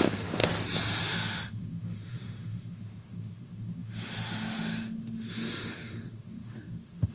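A person breathing close to the microphone: several breaths, each about a second long, with a louder one near the start and a longer pause in the middle, over a faint steady low hum.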